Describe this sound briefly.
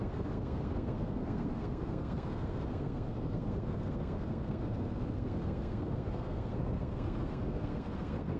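Steady, loud rumble of wind and road noise from a car driving at highway speed.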